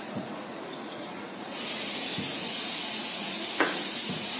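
A steady hiss sets in about two seconds in and holds at the stove, where desi ghee is heating in an iron kadhai over a gas burner. A single light click comes near the end.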